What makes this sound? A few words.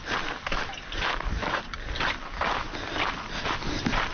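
footsteps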